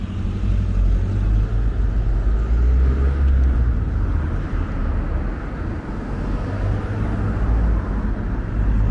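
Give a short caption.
Road traffic.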